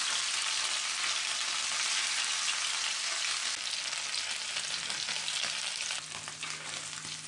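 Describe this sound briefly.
Masala-coated sardines (mathi) sizzling as they shallow-fry in hot oil in a black iron pan, the steady sizzle starting as the fish go into the oil.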